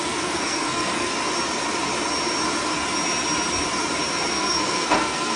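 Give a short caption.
A kitchen appliance running with a steady whir.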